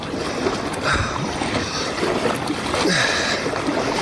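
Kayak paddle strokes dipping into the water twice, about two seconds apart, over a steady wash of water.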